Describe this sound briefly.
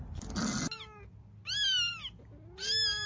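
Cat meowing loudly: a short falling cry.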